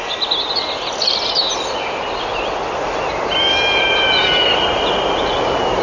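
Outdoor ambience of birds chirping over a steady rushing noise. The noise swells slightly about three and a half seconds in, where a few longer high held notes sound for a couple of seconds.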